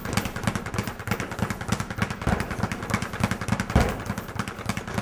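Speed bag being punched in a fast, even drumming rhythm of several hits a second, with one louder thump about four seconds in.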